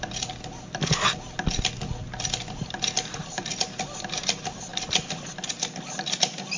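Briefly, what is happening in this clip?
Hand-pumped hydraulic hose coupling expander being pumped with its long lever, giving a steady run of metallic clicks and knocks as pressure builds to expand a coupling into 1¾-inch fire hose.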